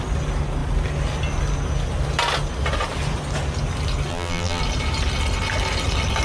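Excess cooking oil being poured off from a frying pan, with one short, louder noisy burst about two and a half seconds in, over a steady low hum.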